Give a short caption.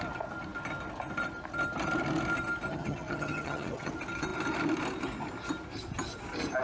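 Steam roller moving slowly, its engine and gearing running with short clanks and knocks, with people talking in the background.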